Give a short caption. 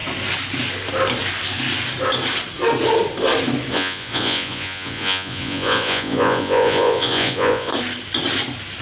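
Pieces of meat frying in a large black metal wok, sizzling steadily while a metal spatula scrapes and tosses them over the pan in many short, irregular strokes.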